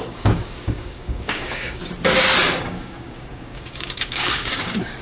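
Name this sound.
oven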